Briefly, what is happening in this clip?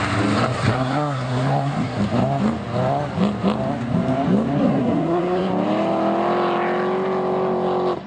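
Autograss race car engines revving hard on a dirt track, climbing and dropping in pitch through gear changes.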